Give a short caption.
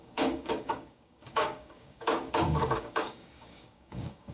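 Perforated metal side panel of a tower PC case being slid and pressed into place on the case: irregular scrapes, clicks and knocks of panel against frame.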